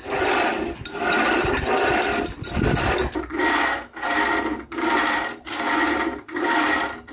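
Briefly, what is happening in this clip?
Homemade cable-and-pulley exercise machine in use.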